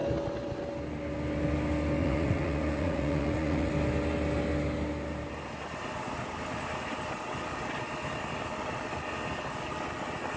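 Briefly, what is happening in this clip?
Speedboat engine running with a steady drone. Its pitch and level shift abruptly a few times.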